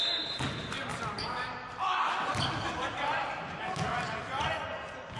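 Basketball practice in a gym: a ball bouncing on the hardwood floor in a few sharp knocks, with players' voices calling out and echoing in the hall. A short, shrill high tone sounds just after the start.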